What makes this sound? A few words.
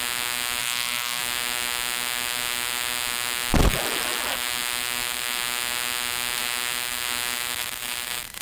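electrical buzz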